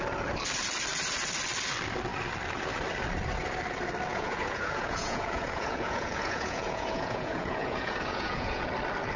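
Diesel-electric locomotive CC204-05 running steadily at a standstill, with a loud hiss of released compressed air about half a second in that lasts about a second, and a second, brief hiss around four and a half seconds in.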